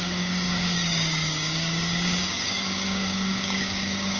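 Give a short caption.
Motorboat engine running steadily under way while towing an inflatable tube. Its pitch dips briefly.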